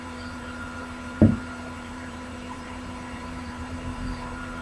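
Low steady electrical hum with a faint background hiss, broken once about one and a half seconds in by a single short low thump.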